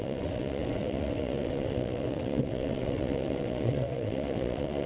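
Steady rush of airflow around a sailplane's cockpit in gliding flight, a dense low-pitched noise with no engine tone in it.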